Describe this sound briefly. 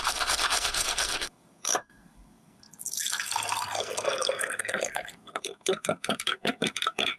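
A series of close-up handling sounds from cosmetics and glassware.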